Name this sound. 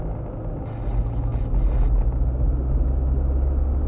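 car interior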